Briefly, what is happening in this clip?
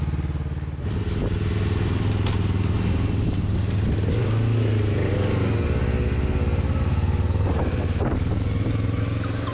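A race motorcycle's engine running steadily at idle on its paddock stand, with people talking over it.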